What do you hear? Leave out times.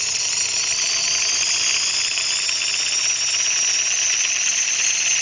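Vex robotics kit motor spinning a wheel at high speed in a stress test.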